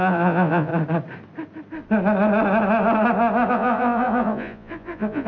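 A man's hysterical laughter, high and wavering, in long peals that break off briefly twice.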